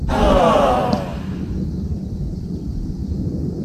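A golfer's voice: one long, breathy exclamation falling in pitch for about a second and a half, right after a putt is struck, heard over a steady low outdoor background.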